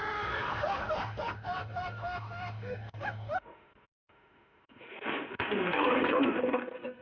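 A full black plastic garbage bag bursting and its trash crashing out and scattering over a paved driveway: a loud, dense clatter of crackles and rattles near the end. Before it come a few seconds of excited shouting voices, then a short lull.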